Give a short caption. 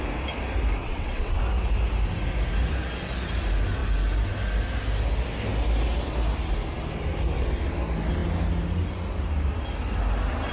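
Road traffic on a city street: vehicles running past in a steady, noisy wash with a deep rumble.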